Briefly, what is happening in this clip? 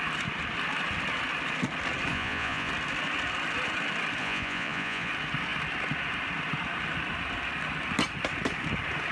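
Rail trolley rolling along a railway track: a steady grinding rumble of its wheels on the rails, with a few sharp clicks along the way.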